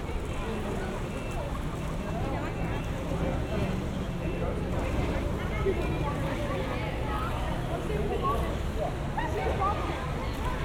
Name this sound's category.
Soundscapes > Urban